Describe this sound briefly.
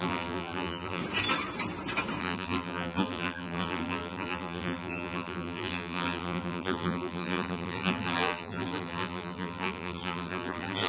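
Kobelco SK200-10 crawler excavator travelling and turning on its steel tracks: a continuous stream of clanks and clicks from the track chains over the steady hum of its diesel engine.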